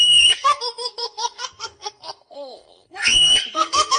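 High-pitched laughter: a held squeal followed by a quick run of ha-ha-ha pulses, about six a second, with a second squeal and run starting about three seconds in.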